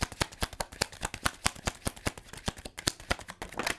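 A deck of fortune-telling cards being shuffled by hand: a rapid run of crisp card flicks, about ten a second. Near the end a card jumps out of the deck onto the table.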